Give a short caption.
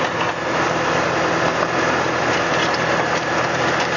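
Caterpillar 953 track loader's diesel engine running steadily.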